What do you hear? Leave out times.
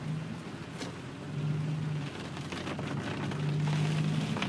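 Heavy rain falling on a car's windshield and roof, heard from inside the moving car as a steady hiss.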